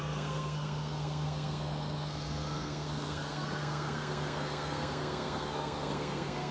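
Several emergency-vehicle sirens wailing together, their pitches slowly rising and falling and overlapping, over a steady low hum.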